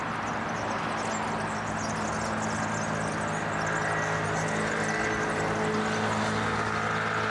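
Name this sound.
engine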